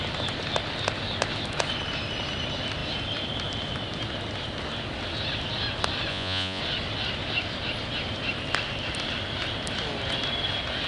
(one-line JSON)
{"title": "United States Minor Outlying Islands - laysan albatross soundscape ...", "date": "1997-12-19 05:37:00", "description": "Charlie Barracks ... Sand Island ... Midway Atoll ... mic 3m from adult male on nest ... laysans ... whinnying ... sky moo ... groaning ... bill clappering ... other birds ... white terns ... black-footed albatross ... bonin petrels ... black noddy ... Sony ECM 959 one point stereo mic to Sony Minidisk ...", "latitude": "28.22", "longitude": "-177.38", "altitude": "14", "timezone": "Pacific/Midway"}